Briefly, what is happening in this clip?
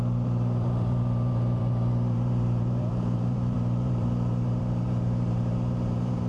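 Single-engine light plane's engine and propeller droning steadily in flight, heard inside the cockpit.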